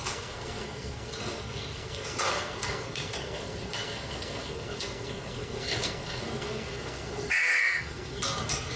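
A crow gives one loud, harsh caw about seven seconds in. Scattered sharp clicks and taps and a steady low background noise are also heard.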